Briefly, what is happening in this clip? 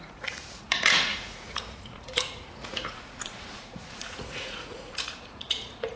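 Eating sounds at a table: a thin metal utensil clicking and scraping on a small tray.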